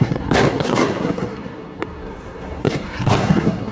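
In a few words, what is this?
fireworks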